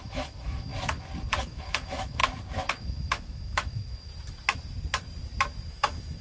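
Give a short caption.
Tool strikes knocking on a split-bamboo floor.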